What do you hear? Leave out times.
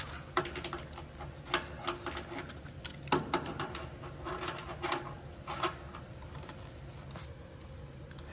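Brass refrigerant service-valve caps and hose fittings being handled and screwed tight: scattered small metallic clicks and taps.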